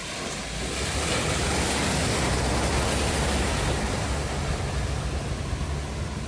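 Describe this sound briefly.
A vehicle driving through deep floodwater at a ford: a low engine hum under a rushing wash of water.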